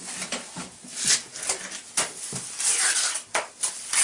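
Steel trowel scraping and spreading cement plaster on a cellar wall in irregular, repeated strokes.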